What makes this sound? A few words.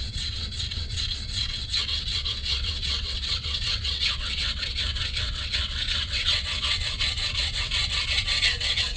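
knife sharpening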